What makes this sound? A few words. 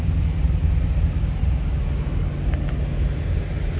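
truck engine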